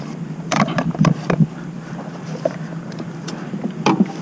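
Sharp plastic knocks and clatters as a fish-measuring board is handled and laid across a kayak with a fish on it: a quick cluster about a second in and one more knock near the end.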